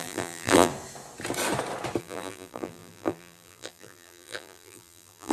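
Scattered clicks and light knocks of a CB radio's metal chassis and small parts being handled on a workbench, the loudest about half a second in and another near the end.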